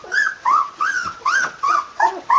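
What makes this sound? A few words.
puppy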